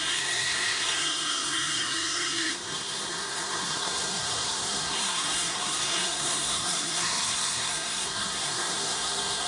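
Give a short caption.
Router table running at high speed, a bearing-guided flush-trim bit cutting a rounded corner into a melamine-faced particleboard shelf.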